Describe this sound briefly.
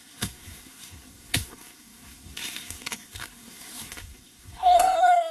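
Scattered dull knocks of a digging pole striking into soil and roots in a bamboo thicket.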